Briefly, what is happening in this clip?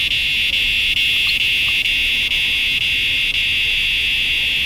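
Cicadas singing in chorus.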